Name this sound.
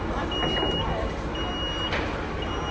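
warning beeper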